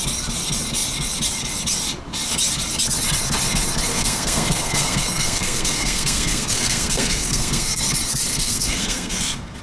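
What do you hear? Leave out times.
A Munetsugu yanagiba kitchen knife blade being stroked back and forth on a wet whetstone: a steady scratchy rubbing with a few short pauses, louder in the first part and softer later on.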